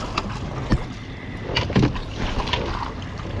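A smallmouth bass being netted at a kayak's side: water splashing as the fish thrashes in the landing net, with a sharp knock about half a second in and a few softer knocks as the net is brought aboard.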